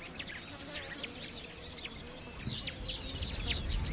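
Birds chirping: many short, high calls in quick succession, getting busier in the second half. A low rumble comes in about three seconds in.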